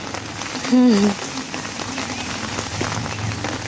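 Steady rain falling on leafy plants, a soft even hiss with scattered drop ticks. A brief voice is heard about a second in.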